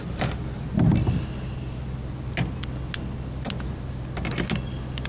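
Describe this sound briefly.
Scattered faint clicks and knocks from handling a large channel catfish and a fish lip gripper in a plastic kayak.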